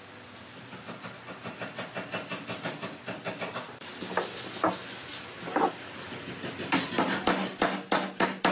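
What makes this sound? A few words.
hammer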